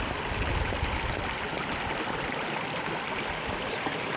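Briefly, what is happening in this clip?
Small rocky stream running over stones, a steady babbling rush of water.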